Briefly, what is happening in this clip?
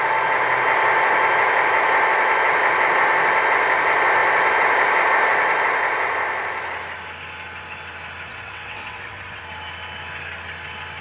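HO-scale model diesel locomotives running on the layout's track, a steady mechanical hum and whir of motors and wheels with a thin high whine.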